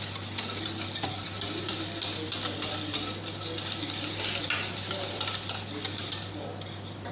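Curd being whisked in a stainless steel bowl: quick, irregular clicking of the whisk against the metal, several strokes a second, thinning out near the end.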